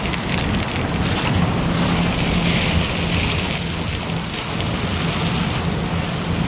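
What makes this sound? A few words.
thunderstorm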